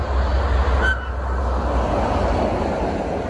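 Electric train with a Re 4/4 locomotive passing, its blue coaches rolling by with a steady rumble that grows louder as they come close. A low hum fades out about halfway through, and a brief high tone sounds once about a second in.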